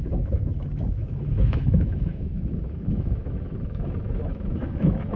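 Wind buffeting the microphone aboard a small fishing boat at sea: a steady, rough low rumble with a few scattered knocks.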